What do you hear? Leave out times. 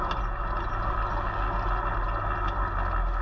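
Side-by-side UTV's engine running steadily under load while climbing a sand hill, heard from a camera mounted on the vehicle, with scattered clicks and rattles.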